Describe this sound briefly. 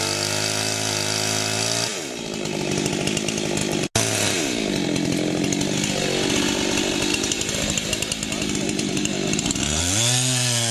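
Husqvarna chainsaw cutting into the trunk of a boxelder at its base, the chain working through the wood. The engine note repeatedly sags and climbs back as the chain loads up in the cut and frees again, with steadier full-throttle cutting in between.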